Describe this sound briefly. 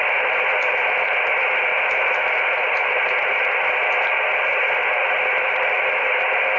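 Icom IC-718 HF transceiver receiving on upper sideband with no station transmitting, putting out steady static hiss through its speaker. The hiss is narrowed by the sideband filter into a thin, radio-like band of noise.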